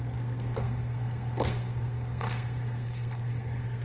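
Crunchy bead-filled slime being handled, giving short sharp pops and clicks about once a second over a steady low hum.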